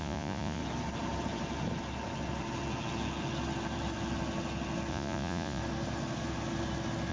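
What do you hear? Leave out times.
Tractor engine and a tractor-driven United straw reaper (bhusa machine) running together at a steady pace as it picks up and chops wheat stubble into straw: an even, continuous mechanical hum with a constant tone.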